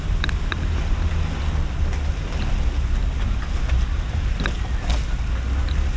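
Wind buffeting the microphone of a camera on a moving car's roof, a steady low rumble, over the hiss of tyres on wet pavement. Scattered light ticks sound through it.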